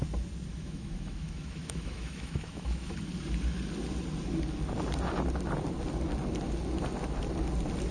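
Wind buffeting the microphone of a JVC Adixxion action camera during a ride, a heavy low rumble with scattered clicks and rattles. It grows a little louder and hissier about halfway through.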